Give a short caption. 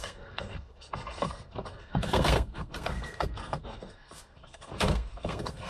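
Plastic clicks, scrapes and knocks as a plastic trim-removal tool pries a switch panel out of a car's center console.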